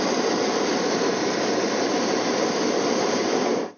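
Hot air balloon's propane burner firing in one long blast, a loud, steady rushing noise that cuts off abruptly about three and a half seconds in.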